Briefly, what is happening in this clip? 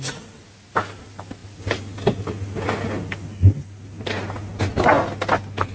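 Sheets of paper being handled and leafed through at a table close to the microphone: irregular rustles and light knocks, over a faint steady low hum.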